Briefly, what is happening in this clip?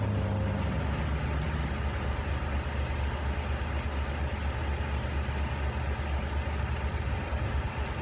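Heavy vehicle engine running at a distance.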